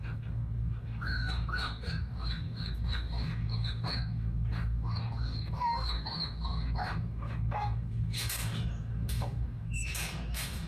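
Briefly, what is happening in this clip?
Dog whining and whimpering in many short, high-pitched bursts, some bending in pitch.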